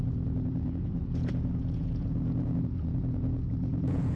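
Boat engine running at a steady speed, a loud low hum, with a brief click about one and a half seconds in.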